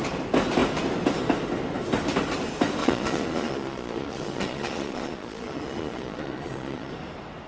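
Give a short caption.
Train running past a station platform, its wheels clattering rapidly over the rail joints.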